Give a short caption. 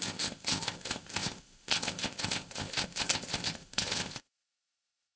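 Typewriter keys struck in a rapid clattering run.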